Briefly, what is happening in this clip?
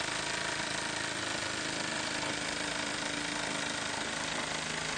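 Cordless jigsaw running steadily while cutting through a particleboard panel.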